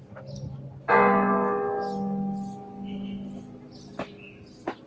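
Church bell tolling: one stroke about a second in, ringing out and slowly fading over the lingering hum of the stroke before.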